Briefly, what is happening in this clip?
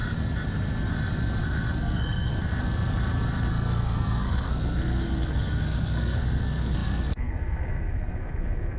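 Motor scooter engines running as a group of scooters rides through city traffic, heard from the rider's own scooter with road and wind noise on the microphone.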